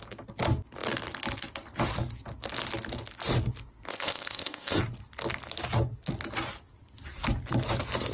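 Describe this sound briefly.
Fluffy pale-blue slime being squeezed, kneaded and pressed by hand, giving crunchy crackles and pops.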